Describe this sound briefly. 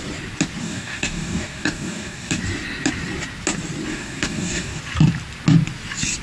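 Kitchen knife being stropped on a leather strop glued to a wooden paddle and loaded with wax compound, honing the edge: quiet back-and-forth strokes rubbing over the leather.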